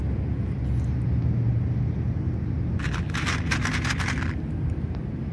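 A cat crunching dry kibble for about a second and a half near the middle, over a steady low background rumble.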